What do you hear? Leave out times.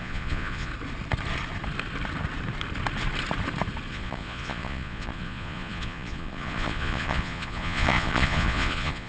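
Specialized SX Trail mountain bike riding down dry, rocky dirt singletrack.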